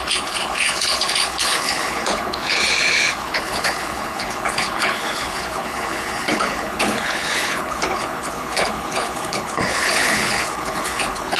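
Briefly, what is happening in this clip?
Irregular metal clicks, taps and scraping of hand tools and a cartridge puller being worked onto a Moen Posi-Temp shower valve.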